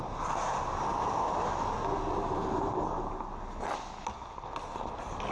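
Ice hockey skates scraping and carving on the rink ice close by, with a few sharp clacks of hockey sticks and puck about three and a half to four and a half seconds in.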